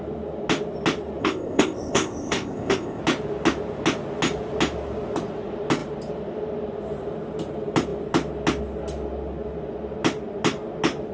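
Blacksmith's hand hammer striking a hot, doubled steel bar on an anvil: sharp, even blows about two and a half a second, a pause of about two seconds, then two short runs of three or four blows. A steady hum runs underneath.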